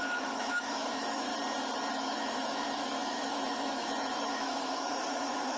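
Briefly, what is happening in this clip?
Wood lathe spinning an Alumilite resin pen blank while a turning tool cuts it, peeling off plastic shavings.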